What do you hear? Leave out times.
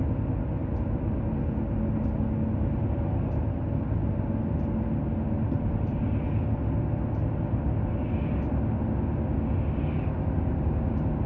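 Car cabin noise while driving at road speed.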